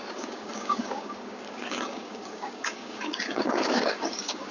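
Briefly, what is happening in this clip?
Hands working an overgrown calathea triostar loose from its pot: faint, scattered crunching and rustling of soil, roots and leaves.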